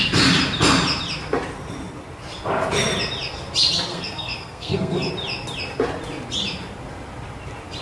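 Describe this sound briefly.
House sparrows chirping in quick runs of short, repeated notes.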